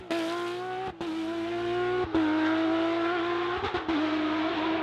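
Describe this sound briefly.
Porsche 997 GT3 rally car's flat-six engine at high revs.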